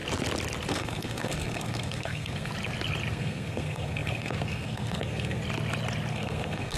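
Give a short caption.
Shallow water trickling and pouring through a muddy channel.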